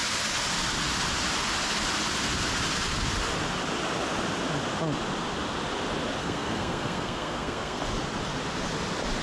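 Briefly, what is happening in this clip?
Waterfall, water pouring down in a steady hiss.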